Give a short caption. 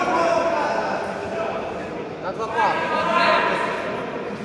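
Several people's voices talking and calling out, echoing in a large sports hall.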